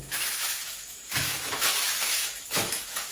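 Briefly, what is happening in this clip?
Plastic grocery packaging rustling and items knocked down onto a kitchen countertop.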